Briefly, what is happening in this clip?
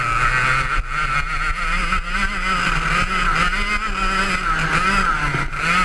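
Ice kart engine heard from an onboard camera.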